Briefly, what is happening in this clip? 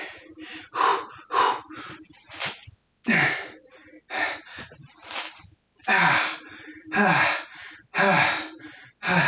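A man breathing hard through a set of squats, with quick sharp gasping breaths in and out.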